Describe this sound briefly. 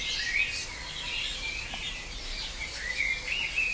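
Dawn chorus: many songbirds singing at once, a dense, unbroken weave of overlapping chirps, trills and whistles, over a faint steady low rumble.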